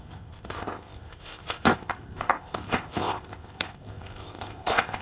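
Stiff plastic blister packaging crackling and snapping as it is pulled off a small doll's cardboard backing. The sharp, irregular cracks come mostly in the second half.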